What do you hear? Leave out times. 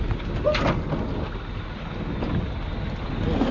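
An engine running steadily with a low rumble.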